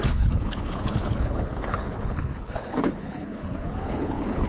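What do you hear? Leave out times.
Mountain bike descending a trail at speed: wind buffeting the helmet or chest camera's microphone over a steady rumble of tyres on dirt and stones, broken by frequent sharp knocks and clatters as the bike hits bumps.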